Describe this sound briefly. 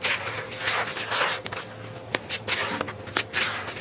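Plastic body-filler spreader scraping and folding Rage Ultra body filler against a paper mixing board, in a run of irregular scraping strokes, as the filler is worked to an even colour.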